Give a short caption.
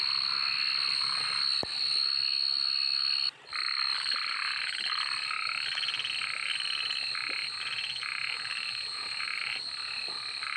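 A dense chorus of many frogs calling at once, with rapid overlapping croaks and a steady high-pitched tone running beneath.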